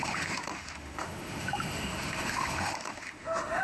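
Hand-primed hydraulic ram pump: its brass swing-check waste valve clacking a few times as it is pushed down and snaps back, with water splashing at the valve. Near the end a louder held pitched call comes in.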